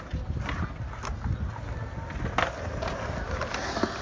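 Skateboard wheels rolling on concrete with a low rumble, broken by several sharp clacks of boards striking the concrete, the loudest about two and a half seconds in.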